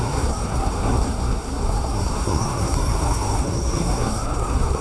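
Wind rushing over the microphone of an electric mini bike under acceleration, with road noise and a faint, steady, high whine from its Kunray 72-volt 3000-watt motor, a little stronger for about a second near the end.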